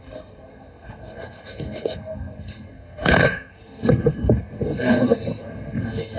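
Handling noise on a wooden workbench: one loud knock about three seconds in, two lighter knocks just after, then light scraping and rubbing as a warped metal phone frame is moved about.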